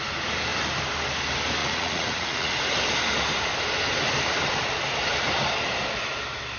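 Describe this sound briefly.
KiHa 185 series diesel railcar train passing through a station without stopping.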